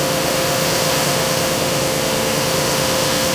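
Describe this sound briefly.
Pressure washer running steadily, its motor's hum under the hiss of the water jet.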